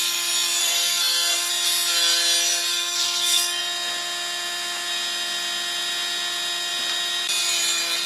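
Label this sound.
miter saw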